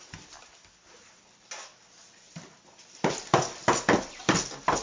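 Footsteps going quickly down wooden stairs, about three steps a second, starting about three seconds in after a few faint knocks.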